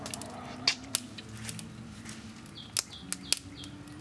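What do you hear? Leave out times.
Frog pieces deep-frying in hot oil in a wok over a wood fire.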